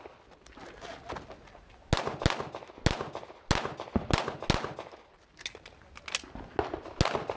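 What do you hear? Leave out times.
Semi-automatic pistol fired in rapid strings, many shots in quick pairs with sharp reports and short echoes, two shots per target. The strings are broken by short pauses as the shooter moves between positions.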